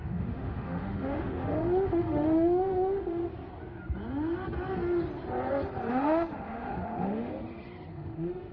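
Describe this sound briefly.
Drift cars sliding through a corner, their engines revving up and down over and over with tyre squeal.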